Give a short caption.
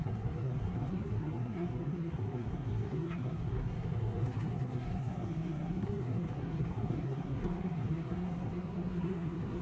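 Kioti NX6010 compact tractor's diesel engine running under load while it pulls a bush hog rotary cutter through clover, a steady engine note.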